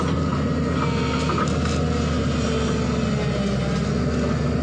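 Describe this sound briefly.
JCB crawler excavator's diesel engine running steadily under load, with a steady whine over the low rumble, as the bucket rakes through brush; a few sharp cracks of breaking branches.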